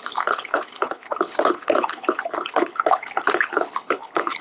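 Salt and vinegar sloshing in a plastic tub as they are stirred together by hand for a rust-removal bath, with a quick, irregular run of small splashes and drips.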